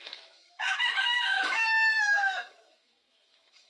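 A rooster crowing once: one loud call about two seconds long, its last drawn-out note falling in pitch.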